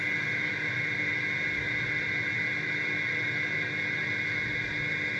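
Bendix RA-1B aircraft radio receiver's audio output between transmissions: steady hiss and hum with a few faint steady whistling tones.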